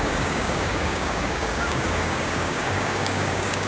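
Fast-flowing muddy floodwater rushing through a street, a steady, even rush of water.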